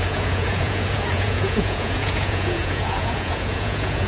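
Steady, high-pitched drone of a cicada chorus, with faint chatter of visitors behind it.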